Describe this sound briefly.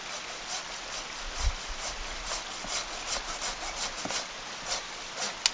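Folding hand saw cutting through a fallen wooden branch.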